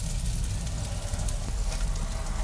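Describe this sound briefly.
Food sizzling on a hot griddle: a steady, faint crackling over a low hum.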